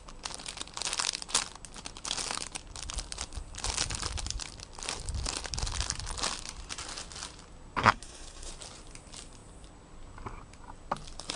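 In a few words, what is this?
plastic bag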